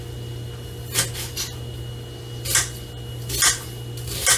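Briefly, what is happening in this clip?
Kitchen knife slicing half an onion.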